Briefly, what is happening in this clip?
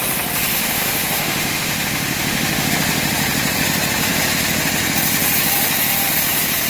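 Homemade bandsaw mill running steadily, its blade sawing lengthwise through a short teak log.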